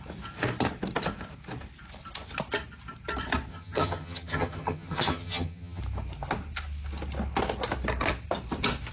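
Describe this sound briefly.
Irregular clicks, knocks and clatter of a Talaria Sting's gearbox case being worked into place and fitted onto the bike's electric motor, with several sharper knocks scattered through.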